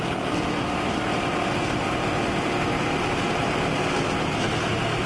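2020 Honda CBR250RR's 250 cc parallel-twin engine running under way at fairly steady revs.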